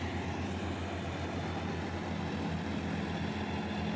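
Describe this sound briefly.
Diesel farm tractor engine running steadily with a low throb while working a wet paddy field.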